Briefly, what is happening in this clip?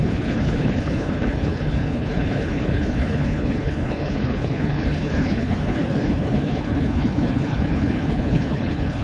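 CSX autorack freight cars rolling past on steel wheels: a steady, continuous rumble of wheels on the rails.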